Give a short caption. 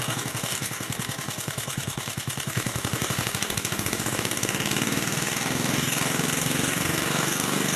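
1957 Staub PP3B walking tractor running with its rotary tiller working the soil; the engine speed rises and falls several times as it works and is steered.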